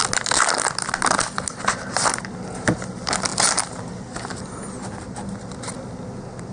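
Foil wrapper of a Pokémon trading-card booster pack being torn open and crinkled for about three seconds, then a few lighter rustles as the stack of cards is slid out and handled.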